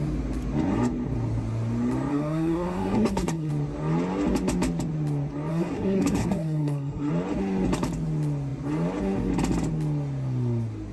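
Abarth 124 Spider's turbocharged 1.4 four-cylinder, through a de-catted sports exhaust with its valves wired open, revving up and dropping back again and again as it accelerates through the gears. Bursts of sharp pops and crackles come on the lift-offs in the middle of the stretch, from a tune set up to give overrun pops and bangs.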